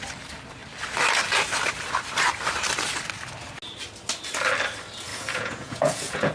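Irregular crackling rustles and a few sharp knocks from handling ears of fresh corn, with two fuller knocks about six seconds in.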